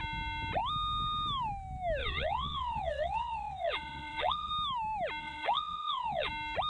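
Metal detector's audio target signal: the steady threshold tone swings sharply up and down in pitch each time the 18-inch coil passes over a buried target, repeating about once a second, a strong, repeatable response that turns out to be a small piece of reef gold.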